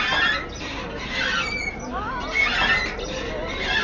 København, Denmark - Funny swings
Nørrebro is a funny disctrict. It's said that Denmark is the happiest country in the world. We can understand this as you can play (and drink and fraternize) at every street corner. Here is the sound of children playing in the swings.